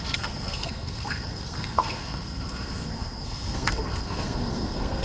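Water trickling and dripping around a kayak, with small splashes and light knocks scattered through, over a low steady rumble.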